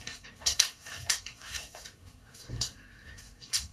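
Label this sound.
paper chewing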